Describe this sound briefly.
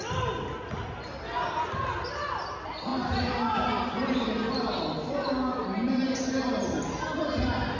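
Basketball game sound in a school gym: a ball being dribbled on the wooden court, with spectators' voices talking and calling out, all echoing in the large hall.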